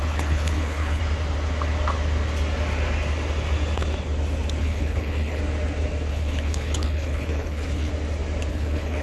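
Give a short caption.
Steady low rumble of motor traffic, with faint scattered crunches of cats chewing dry kibble over it.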